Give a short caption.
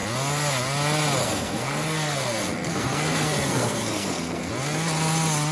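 Chainsaw cutting down into thick lake ice.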